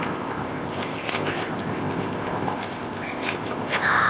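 A fishing reel winding in a hooked small conger eel, with faint scattered clicks over a steady outdoor hiss. Near the end there is a short, honk-like call.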